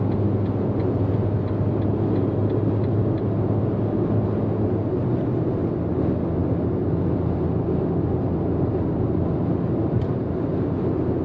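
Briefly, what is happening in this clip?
Inside the cabin of a Fiat Panda with a naturally aspirated 1.0 three-cylinder mild-hybrid petrol engine: steady road and engine noise while driving.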